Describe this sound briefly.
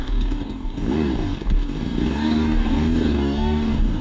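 Dirt bike engine revving up and down in repeated bursts as it picks its way over rock ledges, with a few sharp knocks along the way.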